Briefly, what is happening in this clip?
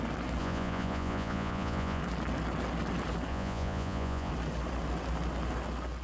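Ramen broth boiling hard in an aluminium pot on a portable gas burner, a dense crackling, bubbling hiss as the liquid is boiled down.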